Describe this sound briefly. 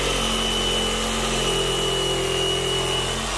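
Porter-Cable jigsaw cutting through the top of a plastic 55-gallon drum.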